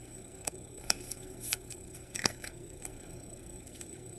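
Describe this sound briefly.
Baseball cards being handled and slid into rigid plastic toploaders and set on stacks: scattered light clicks and rustles.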